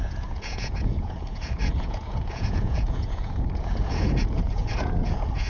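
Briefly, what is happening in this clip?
Mountain bike ridden over bumpy grass and dirt, heard from a handlebar-mounted camera: a constant low rumble with frequent knocks and rattles from the bike. Voices come through now and then.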